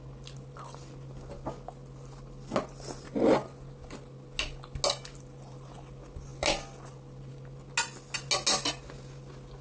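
Fork clinking and scraping against a plate while eating: scattered separate clicks and short scrapes, with a quick cluster of louder clinks near the end.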